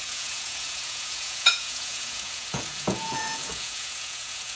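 Fresh peach pieces sizzling in melted butter and sugar in a saucepan, a steady hiss. A sharp clink comes about one and a half seconds in, then two softer knocks about a second later.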